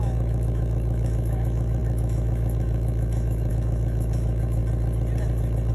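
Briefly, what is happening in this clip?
2020 Ford Mustang Shelby GT500's supercharged 5.2-litre V8 idling steadily through its quad-tip exhaust, with a deep, even exhaust note.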